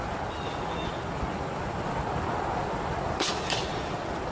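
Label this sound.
air rifle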